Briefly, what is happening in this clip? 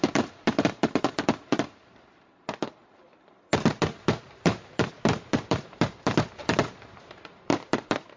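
Daytime fireworks.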